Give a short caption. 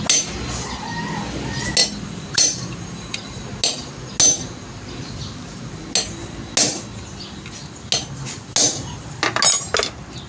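Claw hammer tapping a steel punch against a power steering box, with metal clinks of hand tools on the box, in sharp single strikes at irregular intervals.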